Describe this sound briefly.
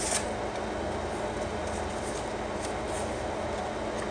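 Cardstock pages and a paper tag of a handmade journal rustling as they are handled and turned.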